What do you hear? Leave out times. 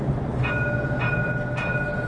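Alstom Citadis tram running slowly, heard from the driver's cab, with a steady low rumble.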